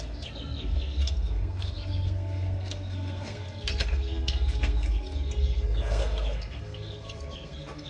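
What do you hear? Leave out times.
Chickens clucking, with many quick high chirps throughout and a low rumble underneath.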